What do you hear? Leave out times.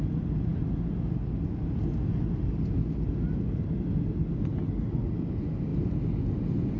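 Boeing 737-800 cabin noise heard from a window seat on descent: a steady low roar of the CFM56 engines and airflow, even throughout.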